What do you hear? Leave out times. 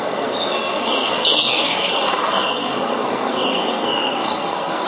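Songbirds singing, many short high phrases overlapping, over a steady outdoor hiss of woodland.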